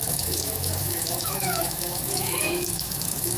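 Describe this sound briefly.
Bolinho de chuva batter frying in hot oil: a steady, dense crackling sizzle of bubbling oil around the dough balls.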